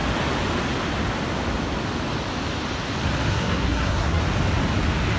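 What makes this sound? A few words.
sea waves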